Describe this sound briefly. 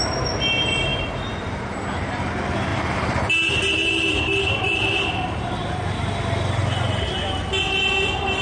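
City street traffic: engines rumbling with car horns honking several times.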